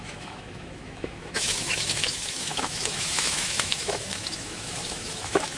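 Julienned ginger hitting hot oil in a nonstick wok: a sudden sizzle starts about one and a half seconds in and keeps going, with scattered crackles and pops.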